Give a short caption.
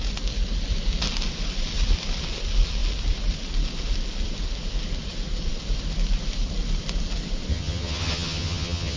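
Steak sizzling on the grill of a folding hobo wood stove, with butter vegetables bubbling in a pot on a spirit stove beside it.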